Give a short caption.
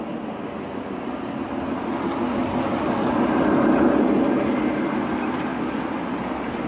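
G-scale model freight train rolling past close by.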